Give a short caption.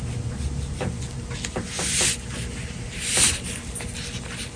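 Soft-haired Chinese brush dragging ink across xuan rice paper: three faint hissing strokes, the last the longest, with a few light ticks.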